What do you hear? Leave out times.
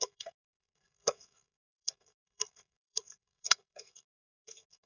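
Eurasian magpie pecking seed from a plastic feeder tray.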